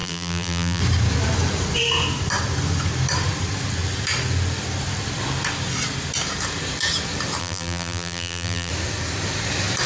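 Egg paratha frying on a tawa with a soft, steady sizzle, and a metal spoon clicking and scraping against the griddle a dozen or so times at uneven intervals as it spreads the egg topping.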